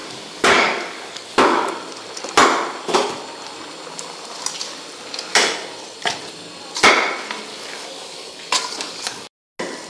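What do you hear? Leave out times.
Metal ladle clanking and scraping against the side of a metal cooking pot while stirring raw duck pieces into curry paste.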